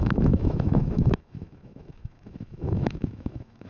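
Rumbling and knocking on a handheld phone's microphone, loud for the first second and a half and then dropping away, with one sharp click about three seconds in.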